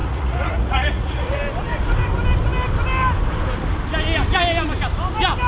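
Football players calling and shouting to each other across the pitch during play, in short scattered calls over a steady low rumble.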